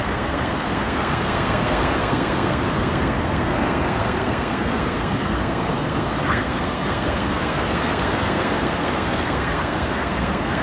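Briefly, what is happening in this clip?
Steady surf, waves breaking and washing up a sandy beach, with wind on the microphone.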